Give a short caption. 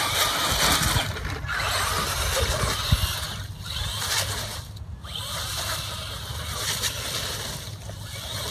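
Traxxas Slash RC truck's electric motor and drivetrain whining as it drives across grass, swelling and dropping away with bursts of throttle.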